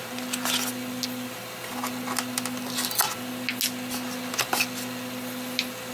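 AA batteries being pulled out of the scale's plastic battery compartment, giving a few scattered sharp clicks as the cells come free of their spring contacts and are put down.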